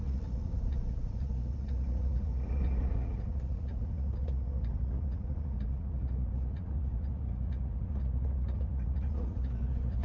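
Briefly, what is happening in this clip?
Semi truck's diesel engine running steadily at low speed, heard from inside the cab.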